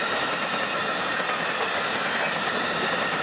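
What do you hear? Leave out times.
Loaded Union Pacific coal train's gondola cars rolling past at close range: a steady rumble of steel wheels on rail with faint thin squealing tones from the wheels above it.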